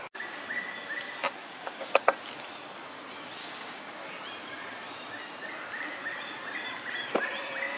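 Outdoor forest ambience: many short, high chirping calls over a steady hiss, broken by a few sharp clicks or snaps, the loudest a pair about one and a half seconds in.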